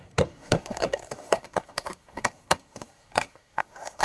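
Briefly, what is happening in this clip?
Hammer driving nails into vinyl J-channel and siding.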